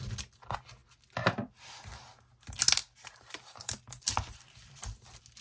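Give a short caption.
Hands handling and unwrapping a shrink-wrapped hardcover album: plastic film crinkling and tearing, with light taps and slides of card and cardboard on a tabletop.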